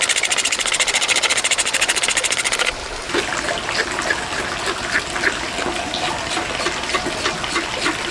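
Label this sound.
knife scraping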